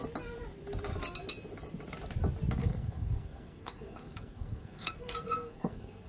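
Metal clicks and clinks of car alternator parts being handled and worked with a screwdriver, with a sharp click about three and a half seconds in and a few ringing clinks shortly after.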